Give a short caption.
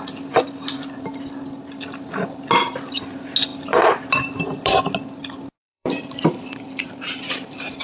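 Close-up eating sounds of a person eating rice and food by hand: chewing and mouth clicks.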